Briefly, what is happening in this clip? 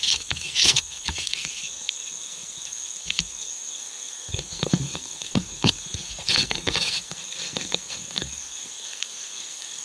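Steady high-pitched drone of insects in the woods, even and unbroken.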